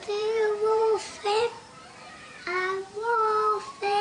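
A young boy singing in a high voice, holding long, steady notes in two phrases with a short pause between them.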